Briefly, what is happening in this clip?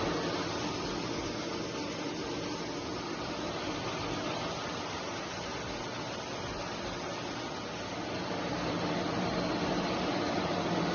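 Wire descaling and polishing machinery of a welding-wire production line running.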